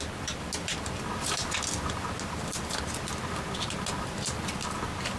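Light, irregular clicks and crinkles of paper being handled as the release backing is peeled off foam adhesive tape on a card circle.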